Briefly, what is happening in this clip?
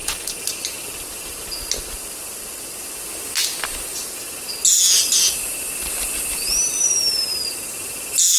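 Red-capped manakins displaying: a scatter of sharp wing snaps and four louder short rasping bursts over a steady high insect drone.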